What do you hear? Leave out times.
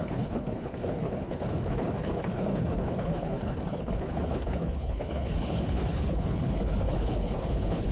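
Steady rain on a ute's roof and windscreen, heard from inside the cab.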